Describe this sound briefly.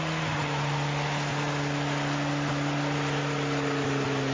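Off-road 4x4 engine working in mud and snow.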